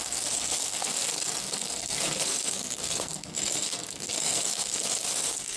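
Thin clear plastic packaging bag crinkling in irregular bursts as a folded garment is pulled out of it.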